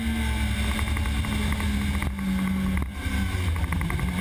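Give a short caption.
Sport motorcycle engine at racing speed, heard from a camera mounted on the bike: the pitch climbs and drops several times as it is revved out and shifted through the gears.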